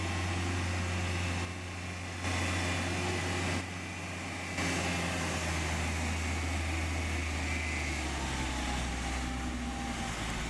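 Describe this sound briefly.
Heavy diesel machinery at work.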